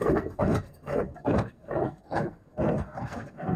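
Footsteps crunching through dry leaves and dirt at a steady walking pace, about two to three steps a second.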